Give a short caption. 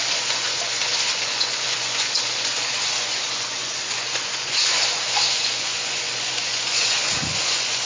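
Crawfish sizzling in hot oil in a carbon steel wok, stir-fried with a metal spatula that scrapes and clicks against the wok a few times.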